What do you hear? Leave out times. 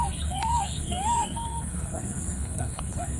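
Baby macaque calling.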